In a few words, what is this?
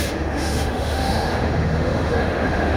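fire engine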